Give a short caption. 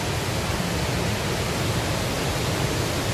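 Bou Sra waterfall pouring, its river running high and muddy.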